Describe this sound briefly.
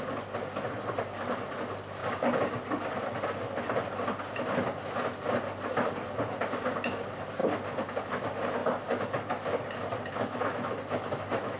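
Bosch Serie 6 WAQ283S1GB front-loading washing machine tumbling a small load of laundry in its drum: a steady churning of many small knocks over a low motor hum.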